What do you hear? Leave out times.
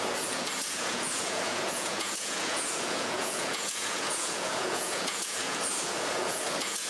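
Horizontal pouch packing machine running: a steady mechanical whir with rhythmic clacking from its mechanism and sharp high ticks repeating at an even pace.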